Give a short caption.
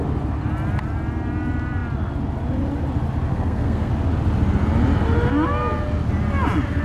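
Steers mooing and bawling, many calls overlapping and rising and falling in pitch, over a steady low engine rumble.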